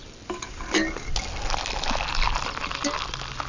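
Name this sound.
pouring water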